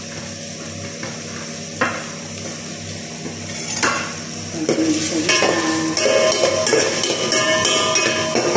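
Chopped garlic and onion sizzling in a stainless steel pot, with a knock about two seconds in and another at four. From about five seconds a metal spoon stirs and scrapes against the pot, clattering repeatedly and squealing, until just before the end.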